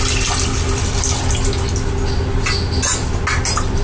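Water poured into fried spice paste in a nonstick pan, splashing, then a few sharp knocks of a wooden spatula against the pan as the thinned gravy is stirred, about three seconds in.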